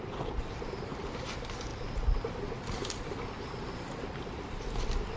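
A pair of oxen pulling a wooden plough through loose tilled soil: soft, irregular footfalls and scraping, a few light knocks, and a faint steady high hum behind them.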